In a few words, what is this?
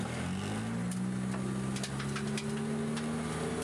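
car engine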